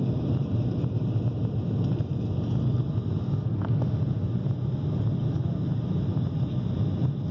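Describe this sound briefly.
Cabin noise of an Embraer 190's two GE CF34-10E turbofan engines at takeoff power, heard from a window seat by the wing: a steady, loud, low-pitched noise that holds unchanged through the takeoff roll and the initial climb.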